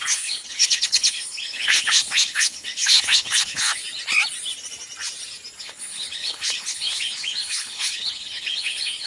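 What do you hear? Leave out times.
Drongo (trigunting) lure calls: a noisy, unbroken chatter of rapid chirps and whistles, with an occasional downward-sliding whistle. This is the agitated 'ribut' calling used to draw birds in.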